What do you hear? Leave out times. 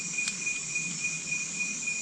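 Insects calling steadily.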